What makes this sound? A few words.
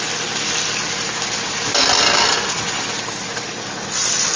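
sizzling pan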